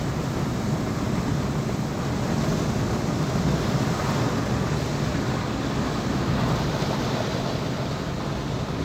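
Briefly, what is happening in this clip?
Steady road and wind noise inside the cabin of a car moving at highway speed.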